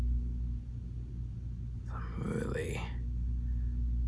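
A man's voice: one short, quiet half-spoken word about two seconds in, over a steady low hum.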